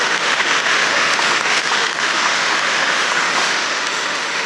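Audience applauding, many hands clapping at once, beginning to fade near the end.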